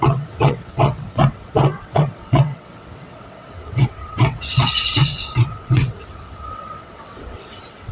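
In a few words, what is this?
scissors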